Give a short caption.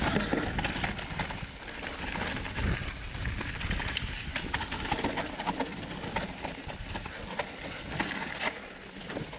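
Trek Slash 8 full-suspension mountain bike descending a rain-soaked trail: steady tyre noise on wet dirt and rock, with the bike rattling and knocking over rough ground.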